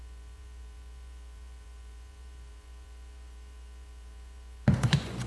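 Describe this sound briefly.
Steady electrical mains hum from the room's sound system.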